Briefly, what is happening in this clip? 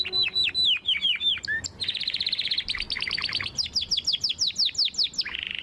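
Spanish Timbrado canary singing. It opens with a few short phrases.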